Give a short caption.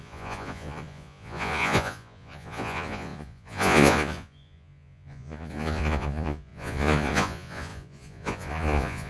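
Plastic toy trucks pushed and knocked about on a carpeted floor: a string of short, irregular scraping and rustling noises.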